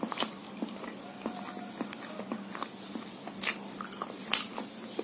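Close-up chewing and mouth sounds while eating a soft fried snack: scattered wet clicks and smacks, with a few louder sharp ones, two of them near the end.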